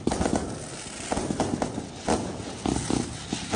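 Aerial fireworks going off: an irregular, rapid string of sharp bangs and crackles as shots launch and burst overhead, several a second, with one louder bang a little past the middle.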